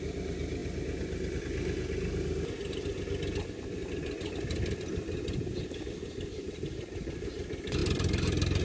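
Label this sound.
engine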